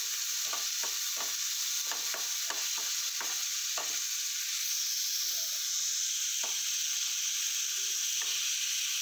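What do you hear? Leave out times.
A tempering of spices and green chillies frying in hot oil in a kadhai.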